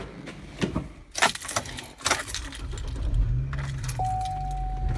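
Someone getting into a car: sharp clicks and knocks from the door and keys jangling, then the engine being started, a low rumble building over the last few seconds. A steady tone comes in about four seconds in.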